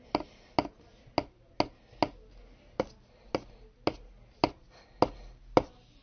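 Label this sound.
chopping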